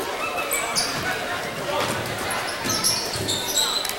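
Basketball game sounds in a gymnasium: the ball bouncing on the hardwood court with faint crowd chatter in the hall.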